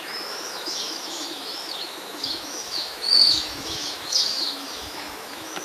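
Small birds chirping, a steady run of short high chirps overlapping one another, with the loudest call a little past the middle.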